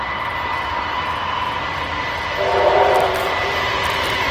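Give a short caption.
Approaching ALCO-engined NSW 45 class diesel locomotive: the engine and its turbocharger give a steady high whine that grows louder as the train nears.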